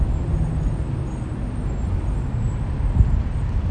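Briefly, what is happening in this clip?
Steady outdoor ambience of low traffic rumble, with a faint high thin whine through most of it.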